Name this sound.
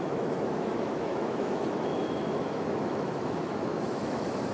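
subway train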